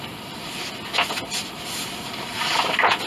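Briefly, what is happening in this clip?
Paper pages being handled and turned.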